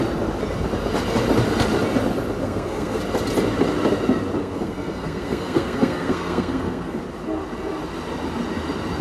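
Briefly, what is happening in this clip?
Amtrak San Joaquin bilevel passenger cars rolling past at close range.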